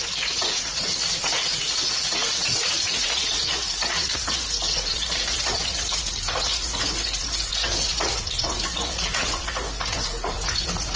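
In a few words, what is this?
frying oil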